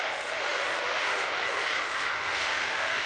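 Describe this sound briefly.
Boeing 787 Dreamliner's twin jet engines at high power during its takeoff roll on a wet runway: steady whining fan tones over a rushing roar that grows louder as the jet passes.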